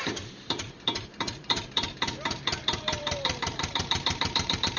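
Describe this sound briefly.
Tractor engine starting: it cranks and catches.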